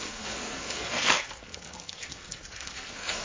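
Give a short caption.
Water draining back down through a drain-back solar hot-water collector's copper pipes after the circulation pump is shut off, trickling and gushing.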